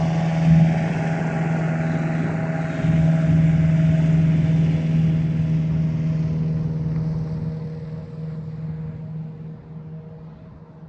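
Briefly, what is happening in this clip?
Low rumble inside a glider's cockpit as it rolls on the runway, with a couple of clicks.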